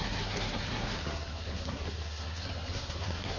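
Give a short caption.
Honda side-by-side utility vehicle's engine running steadily as it drives slowly over corn stubble.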